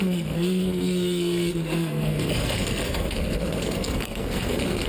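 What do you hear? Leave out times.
Race car engine heard from inside the cockpit, held at steady high revs and climbing slowly.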